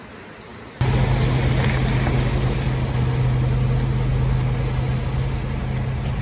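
A motor vehicle running at a steady pace: a constant low engine drone with road noise. It starts suddenly about half a second in, after faint background sound.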